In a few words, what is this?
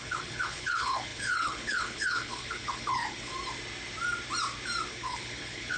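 puppy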